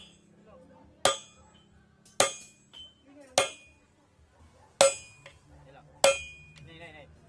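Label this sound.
hammer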